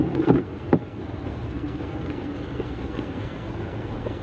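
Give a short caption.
Outboard motor idling with a steady low hum.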